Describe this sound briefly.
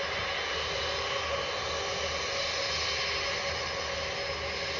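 Spirit Airlines Airbus A321's twin jet engines running at taxi power as it lines up for takeoff.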